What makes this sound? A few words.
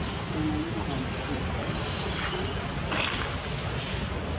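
ambient noise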